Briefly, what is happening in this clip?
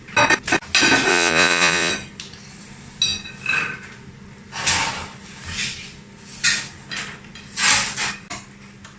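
Chef's knife tapping and chopping on a plastic cutting board as carrots are diced.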